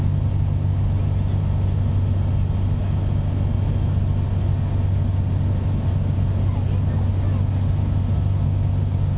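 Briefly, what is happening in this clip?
Steady cockpit drone of an EV97 Eurostar microlight's Rotax 912 engine and propeller in level cruise, with airflow noise over the canopy.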